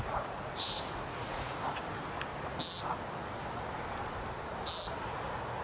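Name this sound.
woodcock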